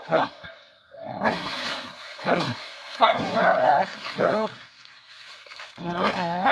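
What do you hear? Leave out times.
Dogs barking and yelping while attacking a cornered wild cat, first in quick short barks.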